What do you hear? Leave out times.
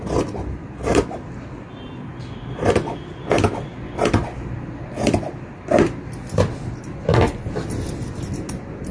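Tailoring scissors cutting cloth: irregular sharp metallic snips of the blades, with fabric rustling in between.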